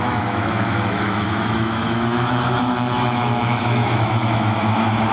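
Volocopter VoloCity electric multicopter in flight, its 18 rotors making a steady hum with several held tones over a whooshing rush of air.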